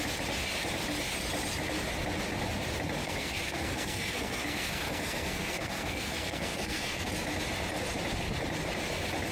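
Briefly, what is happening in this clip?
Freight train of covered goods wagons rolling steadily past, wheels clattering over the rail joints in a continuous clickety-clack over a steady rumble.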